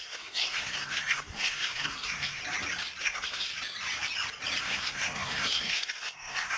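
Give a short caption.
Budgerigars chattering and chirping without a break, a dense run of short squawky notes and warbles.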